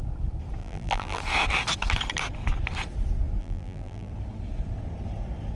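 Wind rumbling on the microphone beside choppy river water, with a burst of rustling and clicks from about half a second in lasting about two seconds.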